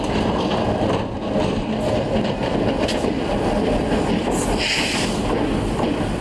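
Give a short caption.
Diesel locomotive 507 rolling past and away on the rails, a steady rumble of the engine and wheels with a few faint clicks.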